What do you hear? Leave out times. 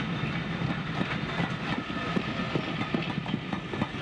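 A small steam tank locomotive working a train of vintage carriages, its rapid exhaust beats growing louder as it approaches and passes.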